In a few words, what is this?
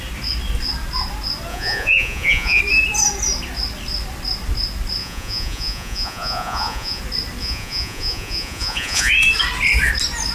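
cricket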